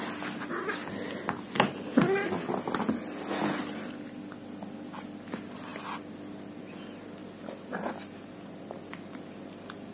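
Sphynx cat giving short meows, once right at the start and again a couple of times about one and a half to two and a half seconds in, between light knocks and rustling as it plays with a ribbon toy.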